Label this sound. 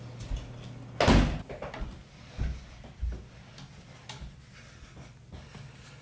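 door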